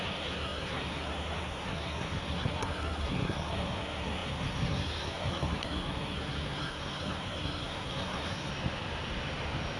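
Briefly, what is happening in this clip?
Cessna 152's four-cylinder Lycoming engine and propeller droning steadily, heard from the ground as the trainer climbs away after takeoff.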